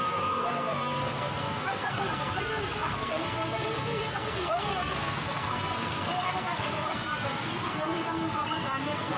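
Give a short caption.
Several people chatting at once, their voices overlapping with no one voice standing out, over a steady background hiss.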